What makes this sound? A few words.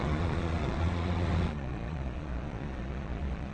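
truck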